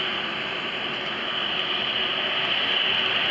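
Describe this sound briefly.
Emirates Airbus A380's four jet engines at taxi power.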